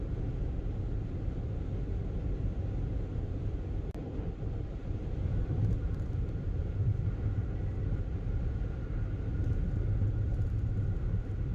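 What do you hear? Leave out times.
Car cruising at highway speed, heard from inside the cabin.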